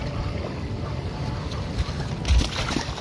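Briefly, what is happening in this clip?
A boat moving on open water.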